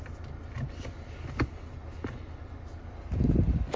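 Steady low hum of the Kia Seltos's 1.5 CRDi turbo-diesel idling, heard inside the cabin, with a few light clicks from the manual gear lever being handled. Near the end comes a short, louder low rumble as the phone is moved.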